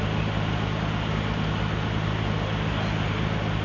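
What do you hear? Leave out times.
Fire trucks' engines running steadily, a continuous low drone.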